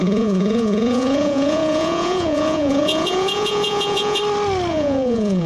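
Motor scooter engine revved with the throttle: the pitch jumps up and wobbles in a few quick blips, climbs to a held higher speed, then slides back down to idle near the end.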